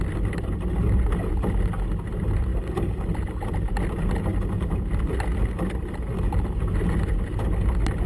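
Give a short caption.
Steady low rumble of wind buffeting the microphone, mixed with choppy water against a small boat's hull.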